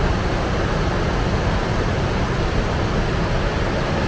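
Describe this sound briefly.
Steady, loud roar of rushing water from Niagara Falls or its rapids, unbroken throughout.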